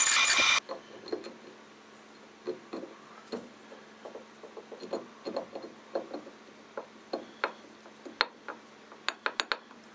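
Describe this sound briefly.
A bench mill's spindle drilling bolt holes through a faceplate into a four-jaw chuck.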